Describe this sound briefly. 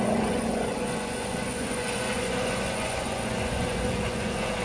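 Airbus H135 twin-turbine helicopter lifting off and climbing away overhead.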